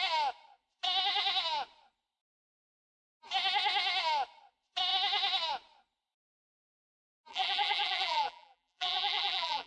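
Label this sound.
sheep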